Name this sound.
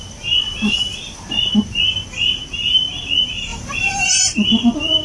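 goat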